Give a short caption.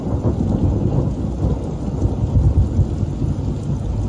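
Thunder from a close lightning strike.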